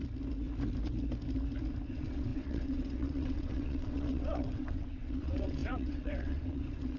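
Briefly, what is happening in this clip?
Mountain bike riding down a dirt singletrack, heard from the bike: a steady rumble of wind and tyres on the trail under a constant buzzing hum, with many small rattles and knocks from the bike over roots and rocks.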